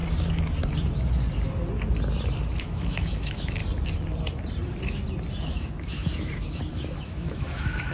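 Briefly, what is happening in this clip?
Kittens eating dry cat food, with scattered sharp crunches of kibble. Short bird calls repeat in the background over a low steady rumble.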